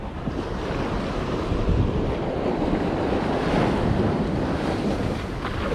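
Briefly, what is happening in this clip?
Ocean surf washing onto a sandy beach in a steady wash, with wind rumbling on the microphone.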